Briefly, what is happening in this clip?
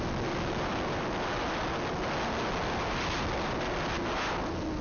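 FPV racing quadcopter's electric motors and propellers droning, heard from the drone's own onboard camera, the pitch wavering slightly as the throttle changes. Wind rushes over the microphone, with several louder bursts of rushing noise.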